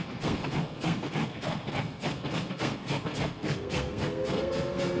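Steam locomotive chuffing, about four exhaust beats a second, with its whistle starting to blow near the end.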